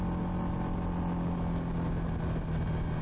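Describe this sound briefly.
ATV engine running under way.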